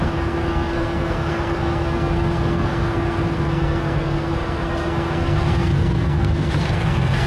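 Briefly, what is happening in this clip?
A fuel pump hums steadily as a plastic jerrycan is filled. After a sudden cut, the 5.7-litre HEMI V8 of a Dodge Ram pickup runs steadily, heard up close.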